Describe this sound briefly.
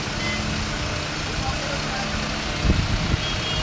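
Diesel engine of a Sany truck-mounted crane running steadily while it lifts a load.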